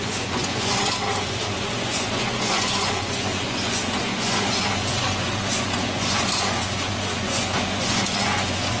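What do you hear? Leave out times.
Granule packing machines running: a steady low electric hum with irregular clicking and clattering from the working mechanism.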